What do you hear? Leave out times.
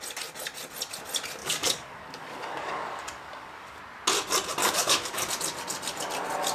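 Hacksaw cutting through PVC pipe in quick back-and-forth scraping strokes.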